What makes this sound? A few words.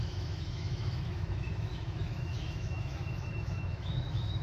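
bird chirps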